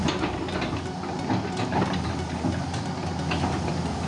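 Komatsu hydraulic excavator's diesel engine running under load as the bucket digs into a teak stump and brush, with frequent sharp cracks and knocks as wood and roots break.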